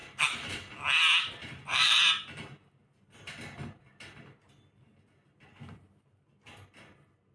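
Indian ringneck parakeet giving two loud, harsh squawks about a second and a half and two seconds in, among softer short rustles and taps as it clambers and flutters.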